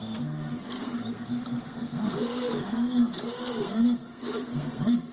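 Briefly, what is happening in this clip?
Anet A8 3D printer printing, with its stepper motors whining in rising and falling tones as the print head traces round parts.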